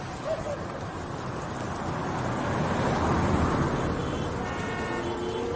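Road traffic: a vehicle's noise swells and fades in the middle, then a car horn sounds near the end and is still going as it ends.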